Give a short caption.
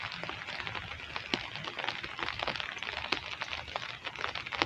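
Steady light rain pattering on wet pavement, a dense crackle of small drop ticks.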